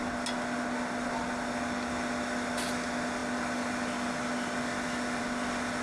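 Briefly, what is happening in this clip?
Gas hissing steadily out of an inverted gas can into a WE SCAR gas-blowback airsoft magazine as it is filled, with a steady whistle-like tone running through the hiss.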